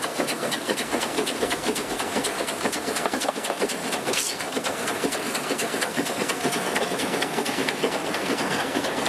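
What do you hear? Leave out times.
Steam locomotive Bello working along the line, with a fast, steady exhaust beat over the hiss of steam and the clatter of the train.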